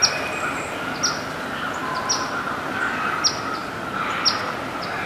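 A bird calling a short, high chip that falls in pitch, about once a second, over faint woodland background.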